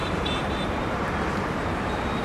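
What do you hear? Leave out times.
Steady, even hum of distant road traffic rising from a busy highway far below, with a few faint short high beeps.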